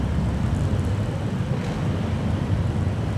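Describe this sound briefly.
City road traffic heard from a motorcycle riding in slow traffic.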